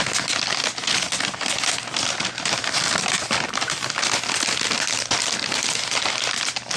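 Wrapping paper crinkling and rustling as it is handled and folded around a present, in a dense run of quick crackles.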